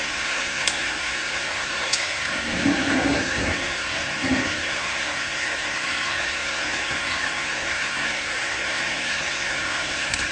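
A steady hiss with a few light clinks of a ladle against a ceramic bowl and an aluminium pot as soup is served. Two short low hums come about three and four and a half seconds in.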